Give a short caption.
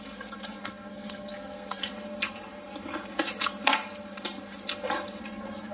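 Close-up wet chewing and lip smacking of a mouthful of soft food (rice and braised chicken), with irregular short clicks of the mouth over a faint steady hum.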